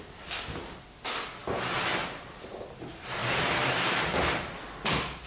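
Wooden knocks and clatters as the old piano's case and parts are handled: sudden bangs at the start and near the end, with a longer stretch of rattling and scraping in the middle.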